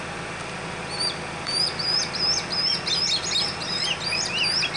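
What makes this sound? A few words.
kite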